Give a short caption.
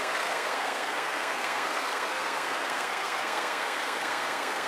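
Steady rain falling: an even, continuous hiss that neither builds nor breaks.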